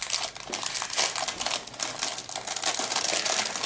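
Thin plastic bag crinkling and rustling steadily as hands work a clear-plastic model-kit sprue out of it.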